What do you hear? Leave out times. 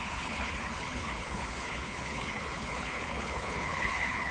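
N700-series Tokaido Shinkansen train passing through the station at speed without stopping.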